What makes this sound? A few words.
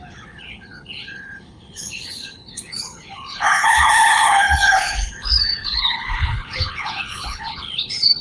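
rooster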